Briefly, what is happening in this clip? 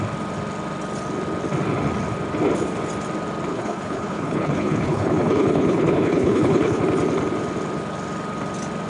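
Rapid rattling battle noise on an old, worn film soundtrack, over a steady high whine.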